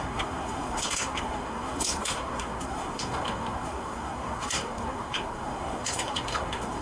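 Scattered sharp metallic clicks and taps from hand tools working on a bare Rover V8 aluminium engine block as a threaded plug is fitted. The loudest clicks come about one and two seconds in, with lighter ones through the rest.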